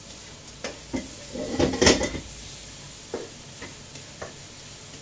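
Spatula knocking and scraping in a nonstick wok while stir-frying shrimp: a handful of knocks, the loudest cluster about two seconds in, over a steady hiss.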